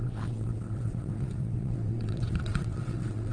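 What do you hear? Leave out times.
Steady low hum of indoor room tone.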